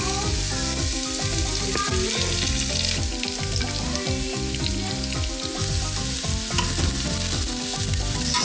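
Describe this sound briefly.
Diced onion sizzling as it fries in a hot non-stick skillet and is stirred with metal tongs, with a few sharp clacks.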